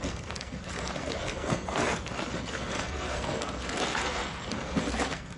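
Crumpled paper stuffing rustling and crinkling as it is pulled out of a handbag, a continuous crackle of many small crinkles.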